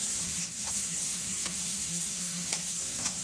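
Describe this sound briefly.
Food sizzling on a hot steel flat-top griddle while metal spatulas scrape and clack against the plate, turning onions and meat.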